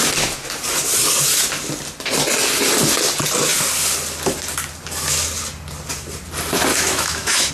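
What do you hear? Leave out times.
A large cardboard shipping box being opened and handled.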